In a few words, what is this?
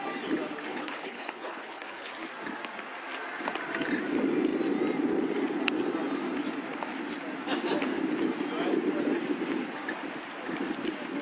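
voices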